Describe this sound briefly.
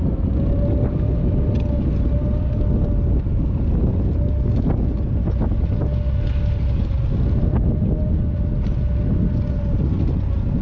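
1942 McCormick-Deering International Harvester W-4 tractor's 2.5-litre four-cylinder engine running steadily under load, pulling a two-furrow trailed plough, with a steady whine over the engine note.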